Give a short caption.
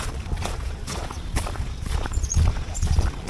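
Footsteps of two people walking on a sandy, gravelly park path, a steady run of crunching steps, over a low rumble on the microphone.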